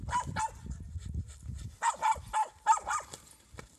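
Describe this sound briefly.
A herding dog barking in short, sharp yips.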